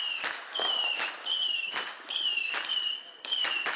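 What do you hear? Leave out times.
Fireworks going off in a rapid run.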